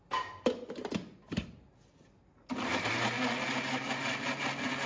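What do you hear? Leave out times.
A knife chops on a plastic cutting board, and a steel jar clatters as it is handled.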